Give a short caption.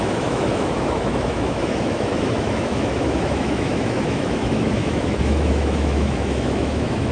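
Ocean surf breaking over a rocky shore: a steady wash of waves that swells and eases.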